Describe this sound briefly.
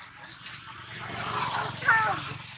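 Long-tailed macaques calling.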